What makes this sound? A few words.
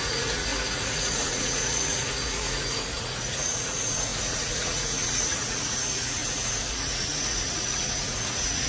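machining center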